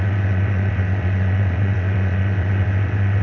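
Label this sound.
hum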